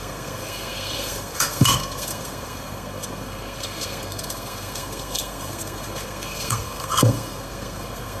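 Two pairs of sharp clicks and knocks, about one and a half seconds in and again about six and a half seconds in, as small objects such as a tin and a ruler are handled and set down on a workbench mat; faint steady hiss between them.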